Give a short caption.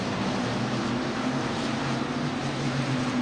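Several factory stock dirt-track race cars running at speed, their engines a steady droning mix.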